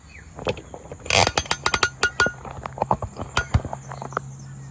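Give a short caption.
Knocks, clicks and rattles of a phone camera being handled and set up in a small aluminium boat.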